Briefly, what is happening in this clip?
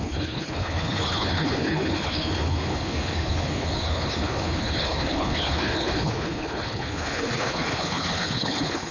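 Intermodal freight train's flatcars rolling past at close range, wheels rumbling and clacking on the rails.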